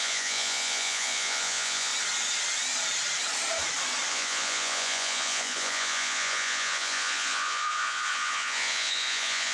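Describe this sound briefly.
Angle grinder cutting into a steel chassis frame rail, running steadily with a steady high grinding noise.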